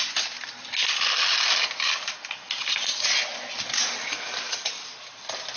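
A small clear plastic parts bag being torn open and crinkled, with scattered sharp clicks of small metal screws and brass spacers tipped out onto the table.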